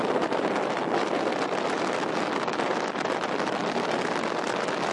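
Strong wind blowing over the microphone in a loud, steady rush, with choppy lake waves breaking on the shore.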